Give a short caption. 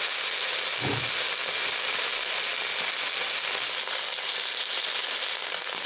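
Beef cubes searing in hot oil in an enameled cast-iron Dutch oven.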